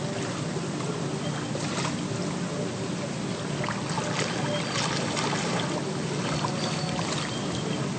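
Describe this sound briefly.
Manatees splashing and sloshing the water as they roll at the surface.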